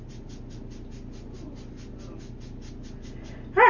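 Rapid, even scratchy strokes of a toothbrush brushed through hair, about eight a second, fading out after a couple of seconds, over a low steady hum. Near the end, a short, loud, high-pitched cry.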